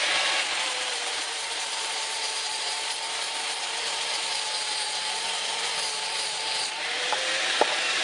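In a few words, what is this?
angle grinder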